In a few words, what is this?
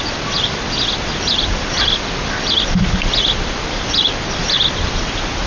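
chirping animal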